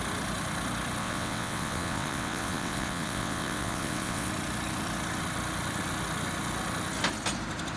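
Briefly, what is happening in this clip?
Diesel tractor engines working hard under load as two chained tractors pull against each other.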